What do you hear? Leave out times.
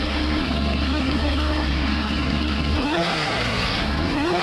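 Freshly rebuilt Porsche 911SC 3.0-litre air-cooled flat-six running on an engine test stand through a stainless muffler. It idles steadily.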